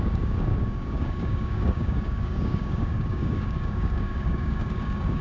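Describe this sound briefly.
Wind rushing over a GoPro's microphone as a bicycle coasts fast downhill: a dense, steady low rumble with a thin, steady whine above it.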